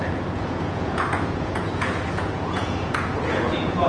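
Table tennis rally: the ping-pong ball clicking back and forth between the paddles and the table, in a quick run of about seven hits starting about a second in.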